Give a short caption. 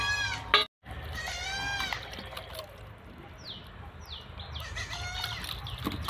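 Farm animals calling again and again with arching, wavering cries, over the splash and slosh of hands washing chicken pieces in a basin of water.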